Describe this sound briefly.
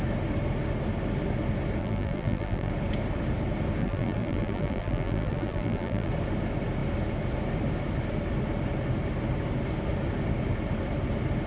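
Steady low rumble with a light hiss, unchanging throughout, with no separate events.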